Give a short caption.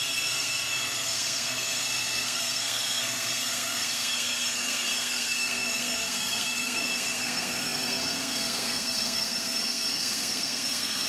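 Turbofan engines of taxiing business jets, running steadily.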